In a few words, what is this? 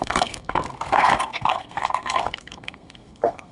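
foil wrapper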